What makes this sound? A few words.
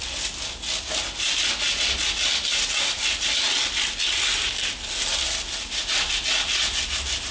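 paint roller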